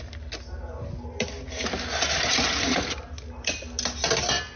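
Metal tongs turning roasted vegetables on aluminium foil in an air fryer oven: foil crinkling and scraping, with sharp clicks of the tongs against the tray. The handling is loudest about two to three seconds in, over a steady low hum.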